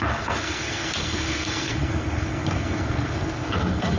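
Chicken pieces sizzling as they are sautéed in a pot, stirred with a wooden spatula that knocks against the pot a few times, loudest twice near the end.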